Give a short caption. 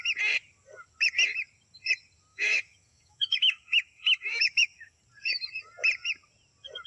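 Lesser whistling ducks calling: short, reedy whistled notes in quick clusters, repeating over and over with brief pauses.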